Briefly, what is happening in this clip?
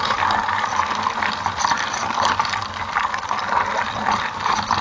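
Mountain bikes rolling over a loose gravel trail: tyres crunching on stones, with irregular rattles and clicks from the bikes.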